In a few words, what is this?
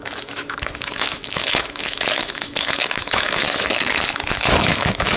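card pack wrapper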